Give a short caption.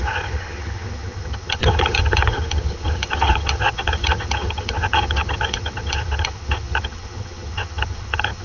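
Scraping, rubbing and clicking handling noise on a pole-held action camera.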